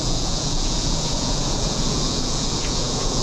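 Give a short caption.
Steady outdoor noise: a low rumble under a constant high hiss, with no distinct events.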